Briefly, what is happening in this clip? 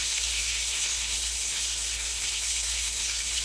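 Battered white oyster mushroom tempura frying in hot oil in a frying pan: a steady sizzle with fine crackles throughout.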